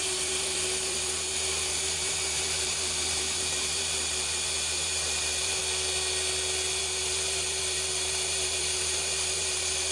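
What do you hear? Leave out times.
Rupes 15 random orbital polisher with a yellow foam pad running steadily on car paint during a polishing pass, a constant electric whir with a steady hum.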